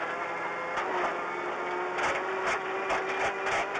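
Ford Fiesta R5 rally car's turbocharged four-cylinder engine pulling at steady revs, heard from inside the cabin. From about two seconds in, gravel and stones rattle against the car's underside.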